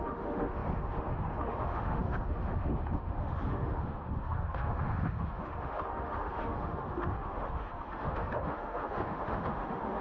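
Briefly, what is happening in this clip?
Water rushing and splashing along the hull of a surfski under way in choppy sea, with paddle blades dipping and spray slapping close to the microphone, and a low rumble of wind on the microphone.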